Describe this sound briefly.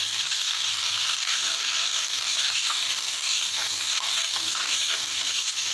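Pieces of raw fish sizzling steadily as they shallow-fry in hot oil in a frying pan.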